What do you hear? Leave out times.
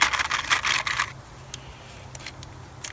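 9mm cartridges being hand-loaded into a brand-new Magpul 17-round Glock magazine.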